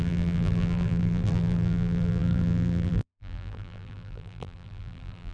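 Jeep Wrangler JL's 3.6-litre V6 running steadily at low revs, crawling in first gear with no added throttle. The sound cuts off suddenly about three seconds in, leaving much quieter faint background noise with a few small clicks.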